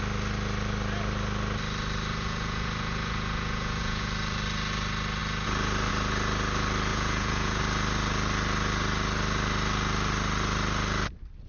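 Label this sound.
engine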